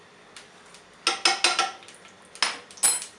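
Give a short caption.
A metal spoon and small kitchen containers clinking and knocking as they are handled and set down.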